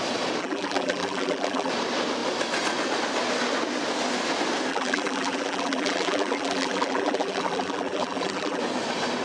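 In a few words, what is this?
freight train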